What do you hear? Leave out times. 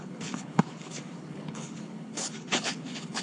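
Tennis shoes shuffling and scuffing on the court as the player moves at the baseline, a run of short scrapes.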